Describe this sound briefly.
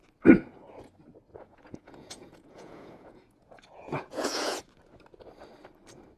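Close-miked eating.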